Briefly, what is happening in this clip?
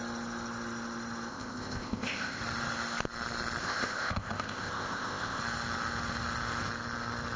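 Magni M16 autogyro's engine and pusher propeller running steadily at power through takeoff and climb-out, a steady drone heard from the open cockpit.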